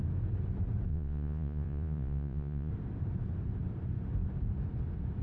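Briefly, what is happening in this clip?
Steady road and engine noise inside a car's cabin while driving at highway speed, a low, even rumble.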